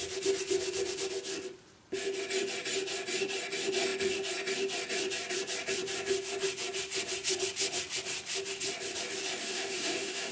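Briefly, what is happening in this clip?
A powered sanding tool runs with a steady hum while its abrasive rasps against the work.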